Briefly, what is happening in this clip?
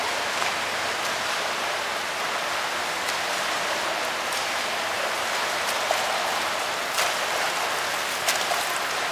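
Fountain water splashing and rushing steadily.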